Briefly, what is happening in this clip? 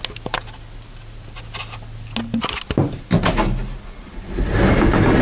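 Scattered light knocks and clicks.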